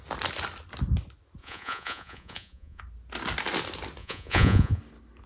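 Packaging crinkling and rustling as it is handled, in several bursts, with a thud about a second in and a louder one about four and a half seconds in.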